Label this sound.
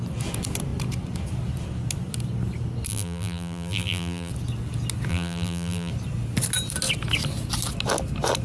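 hand tools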